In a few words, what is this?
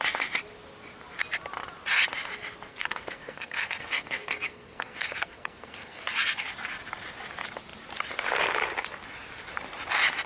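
footsteps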